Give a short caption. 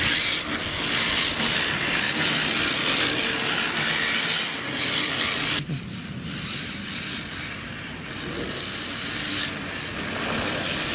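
Electric RC drift car on a D-Like RE-R Hybrid chassis sliding on asphalt: its hard drift tyres scrape and hiss over the rough surface along with the whirr of the drivetrain.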